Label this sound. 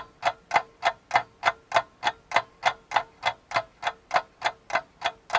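clock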